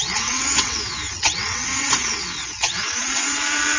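Rebuilt starter motor from a 2006 Mitsubishi Outlander, fitted with new brushes and a new Bendix drive, spinning freely on the bench with its solenoid jumped so the pinion throws out and turns. It makes a high whine whose pitch swells and falls about every second and a half, with sharp clicks along the way. It sounds good, a sign that the rebuild works.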